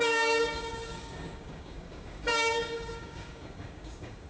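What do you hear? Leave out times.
Passenger train moving through the station.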